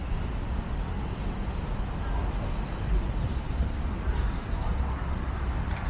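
Road traffic rumbling, with a few short hisses.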